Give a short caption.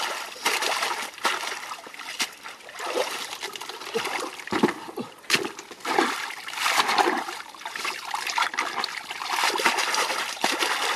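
Hands splashing and groping in shallow muddy water in the bottom of a wooden boat.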